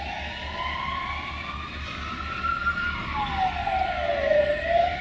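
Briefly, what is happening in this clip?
A wailing siren.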